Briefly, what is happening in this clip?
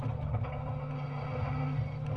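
Doosan Solar 255 LC-V excavator's diesel engine running steadily under load while its hydraulics work a stump shear splitting timber.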